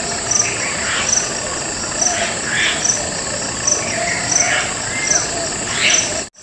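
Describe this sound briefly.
Insects trilling steadily.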